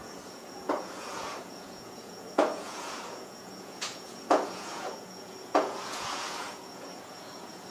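Chalk on a chalkboard being drawn in long ruled lines: four strokes, each starting with a sharp tap of the chalk and then a scraping drag of about half a second.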